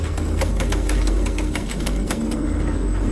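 A quick, irregular run of light clicks lasting about two seconds, over a steady low hum.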